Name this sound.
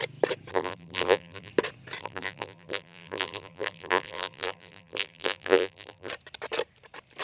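trowel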